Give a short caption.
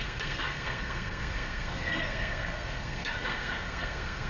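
Tennis ball struck by a racket on forehand topspin strokes.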